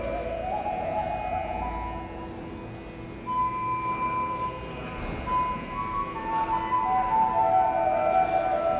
berlin: u-bahnhof schönleinstraße - flute player
never heard the flute player here before.